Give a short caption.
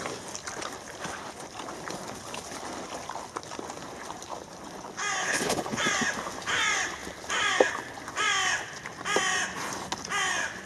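Wild boar herd foraging: scattered rustling and cracking of leaf litter and twigs.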